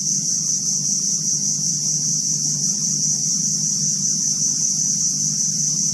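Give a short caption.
Steady high-pitched insect chorus, a continuous shrill buzz that does not change, with a low steady hum beneath it.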